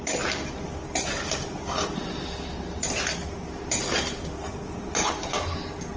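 Spatula scraping and knocking against a steel kadai while stirring and tossing penne pasta in its sauce, in separate strokes about once a second.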